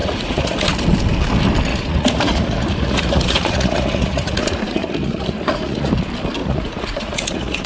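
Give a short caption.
Mountain bike riding down a dirt forest trail: tyres rolling over dirt and dry leaves with a steady rushing noise.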